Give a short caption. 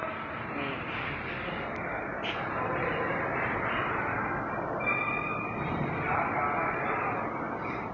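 Steady hum and rumble of machinery in a garment screen-printing workshop, getting slightly louder, with indistinct voices in the background.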